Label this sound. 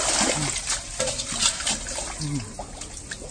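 water splashing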